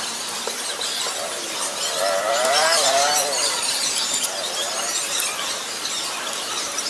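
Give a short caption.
Birds chirping.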